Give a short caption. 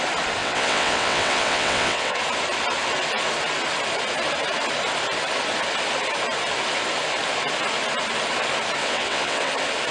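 Rocky woodland stream rushing over boulders and small cascades.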